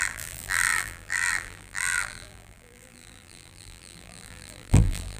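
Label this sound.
bird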